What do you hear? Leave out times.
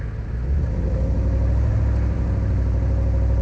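Pickup truck engine revving hard under load during a tow-strap pull of a truck stuck in sand.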